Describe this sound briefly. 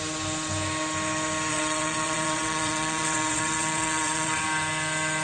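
Small CNC machine's spindle and stepper motors running while milling a printed circuit board: a mix of steady whining tones over a high hiss.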